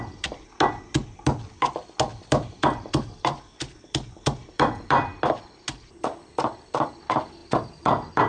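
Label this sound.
mortar and pestle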